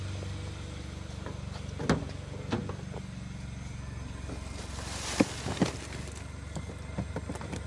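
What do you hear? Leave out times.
A Honda CR-V's four-cylinder engine idling steadily as a low hum, heard muffled from inside the cabin, running smoothly on a coil-on-plug ignition conversion.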